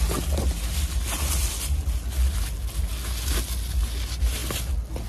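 Plastic bubble wrap and cardboard packaging crinkling and rustling as they are handled and pulled open, with many short irregular crackles over a low steady rumble.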